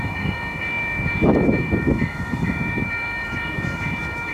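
Railroad bell ringing repeatedly, about two strikes a second, each strike renewing a steady high metallic ring. Under it runs an uneven low rumble that swells about one and a half seconds in.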